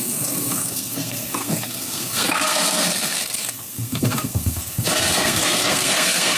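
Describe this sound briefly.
Tap water running into a sink of small clams, with the shells clattering and clicking as they are rinsed. The water runs in long stretches.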